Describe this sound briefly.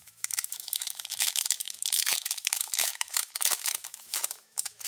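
Foil wrapper of an Upper Deck MVP hockey card pack being opened and crumpled by hand.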